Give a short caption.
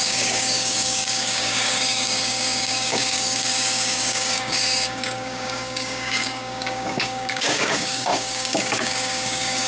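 Aerosol can of flat black spray paint hissing in long bursts, with brief pauses.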